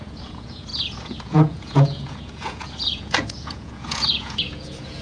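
Small plastic clicks and one sharp snap about three seconds in, as a washing machine's control board is prised out of its plastic housing clips with a screwdriver. Small birds chirp repeatedly in the background with short falling calls.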